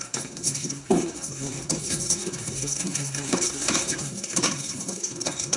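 Wire whisk beating raw eggs in a glass bowl: a rapid, continuous clatter of the wires against the glass.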